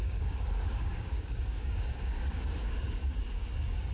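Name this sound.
jet airliner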